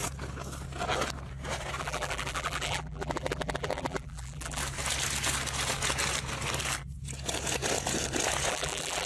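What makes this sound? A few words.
plastic packaging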